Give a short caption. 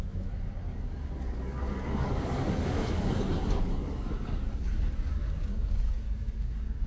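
Car driving along a road: a steady low rumble of engine and road noise.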